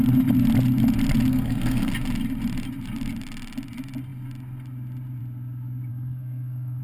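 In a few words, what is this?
car engine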